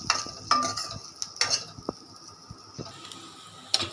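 A spatula stirring and scraping semolina balls around a non-stick kadhai as they are sautéed in a little oil, with a few sharp knocks against the pan in the first couple of seconds and another near the end, over a light sizzle.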